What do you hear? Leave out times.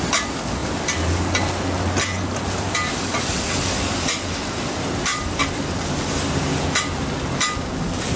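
Metal spatulas clicking and scraping on a large iron teppan griddle in irregular sharp taps, over a steady sizzle of okonomiyaki frying.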